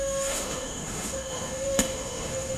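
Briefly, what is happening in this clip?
Crickets chirring steadily in the background, with a few light clinks and a brief scrape of a steel spoon against a steel bowl as gram flour and hot oil are stirred.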